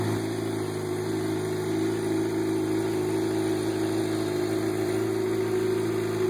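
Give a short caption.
2011 Suzuki GSX-R750 inline-four motorcycle engine idling steadily while warming up after a winter cold start.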